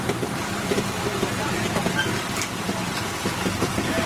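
Trials motorcycle engine running at low revs as the bike is ridden slowly over rocks, with a few short clicks.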